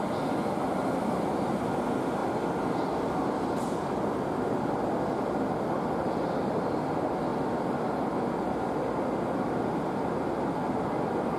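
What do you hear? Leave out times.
E7-series Shinkansen train running along the station platform: a steady, loud rumble and rush of the moving train that holds level throughout.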